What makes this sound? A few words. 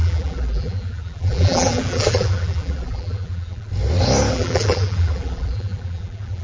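car exhaust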